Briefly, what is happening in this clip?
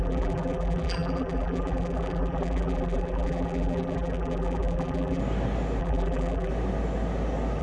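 Steady mechanical drone with constant hum tones, like heavy machinery running at idle.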